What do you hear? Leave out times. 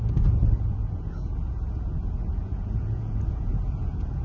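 Car engine and tyre rumble heard from inside the cabin while driving along a city street, a steady low drone with small swells in loudness.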